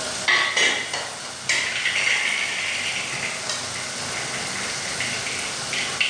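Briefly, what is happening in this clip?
Coconut, ginger, garlic and onion paste sizzling steadily as it fries in oil in an aluminium pot.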